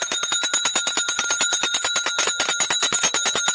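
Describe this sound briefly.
Insects chirping in quick, faint pulses.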